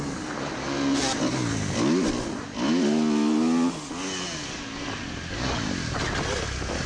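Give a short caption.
Motocross dirt bike engine revving up and down over and over as the bike is ridden around the track, each rise in pitch breaking off at a gear change or a throttle chop.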